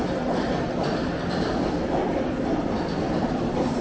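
Steady ambient noise of a busy airport concourse: an even low rumble of building and crowd noise with no clear voices standing out.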